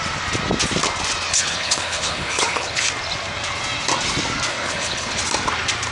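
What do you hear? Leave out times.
Tennis rally on a clay court.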